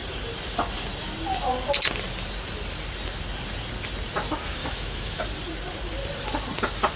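Cricket chirping steadily, a high pulse about three times a second, with one sharp click about one and a half seconds in and a few faint soft clicks.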